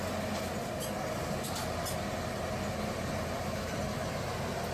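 Steady drone of a car ferry's engine under way, with a low hum and a constant tone over it, and a few light clicks between one and two seconds in.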